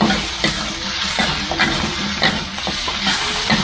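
Chicken pieces sizzling in a wok while a metal spatula scrapes and knocks against the pan in repeated strokes, about seven in four seconds, over a steady frying hiss.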